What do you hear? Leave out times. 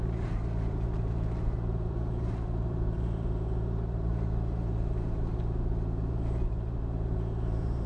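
Kubota KX040 mini excavator's diesel engine running steadily while working a Brush Hound FX-26 Defender hydraulic brush mulcher, a constant low drone. A few faint ticks are scattered through it.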